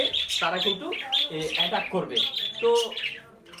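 Pet parrots squawking, a rapid series of short, high-pitched calls, with a brief lull near the end.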